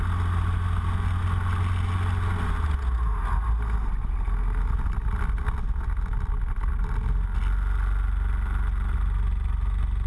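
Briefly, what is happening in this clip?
Racing kart engine running at speed through a lap, recorded on board.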